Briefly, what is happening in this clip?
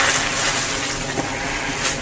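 Repeated shin kicks against a thin tree trunk in iron-leg conditioning.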